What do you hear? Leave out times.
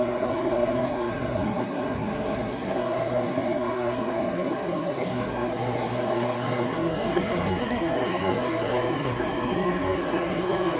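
Hollymatic 4000 mixer grinder running in mix only: its 2 hp mix motor turns the mixing paddles in the empty stainless steel hopper with a steady hum and a few held tones. The grind auger is pulled forward and is not turning.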